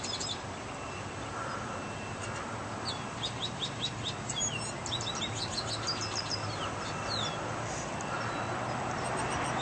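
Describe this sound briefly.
Small songbirds chirping in several runs of quick, high chirps, over a faint steady background noise and low hum.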